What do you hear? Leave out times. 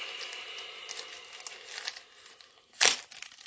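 Crinkly plastic being handled during trading-card handling.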